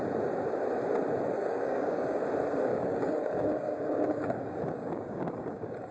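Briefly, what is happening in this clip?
Longboard wheels rolling over rough asphalt: a continuous, steady rumble.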